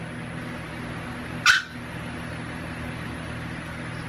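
One short, sharp yelp from one of the playing pets, about one and a half seconds in, over a steady mechanical hum.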